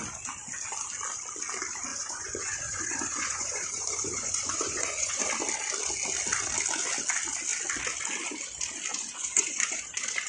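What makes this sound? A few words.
rain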